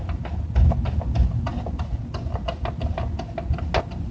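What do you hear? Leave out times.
Screwdriver turning screws in a fat PS3's metal chassis: a run of small irregular clicks and ticks of metal on metal.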